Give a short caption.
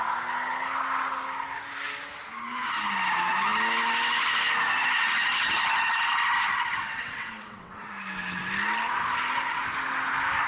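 BMW E36 328's straight-six engine revving hard, its pitch falling and climbing again several times, while the rear tyres squeal loudly through long drifts. The squeal comes in four long stretches with brief lulls between them.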